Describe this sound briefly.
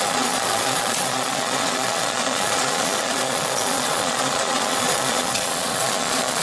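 Automatic copying shaper running under power: its electric spindle motors give a loud, steady whine.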